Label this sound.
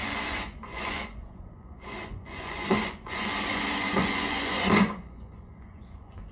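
scraping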